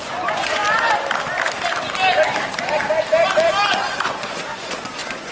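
High-pitched boys' voices shouting and calling over one another during a basketball game, with scattered short knocks in between.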